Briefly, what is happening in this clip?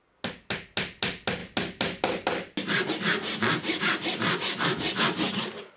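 Small hammer tapping panel pins through thin softwood strips into a plywood door: a few scattered taps.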